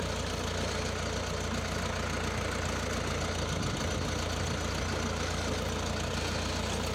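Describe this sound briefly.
Diesel farm tractor engine running steadily at low field speed while it pulls a sugarcane planter, with a few short higher-pitched bursts over the engine noise.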